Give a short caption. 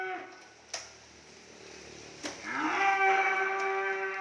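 Cattle mooing.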